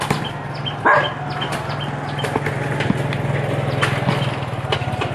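Volleyball being struck by hand several times, sharp slaps with the loudest about half a second in, over a steady low pulsing hum that cuts off near the end.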